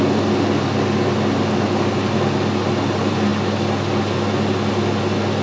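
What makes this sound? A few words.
metal lathe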